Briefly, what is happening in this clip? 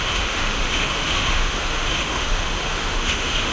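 Shallow creek water running and splashing over riffles, with wind rumbling on the microphone.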